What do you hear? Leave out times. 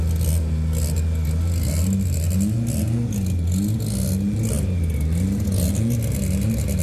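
Drag-racing car's engine running at a steady idle.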